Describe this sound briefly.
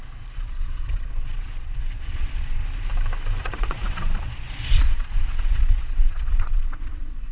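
Wind rumbling on a helmet camera's microphone while a downhill mountain bike runs over a dirt trail.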